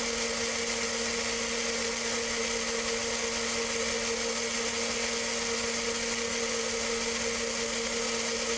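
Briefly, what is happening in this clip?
Electric blender running at one steady speed, its motor whining at a constant pitch as it purees fruit and coconut milk into a smoothie.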